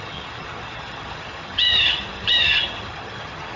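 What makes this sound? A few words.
crickets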